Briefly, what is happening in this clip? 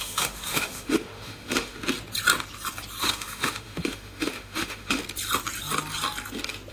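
A person biting and chewing hard clear ice: a dense, irregular run of sharp crunches and cracks as the ice breaks between the teeth.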